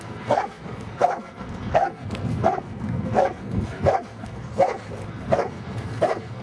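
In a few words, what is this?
dog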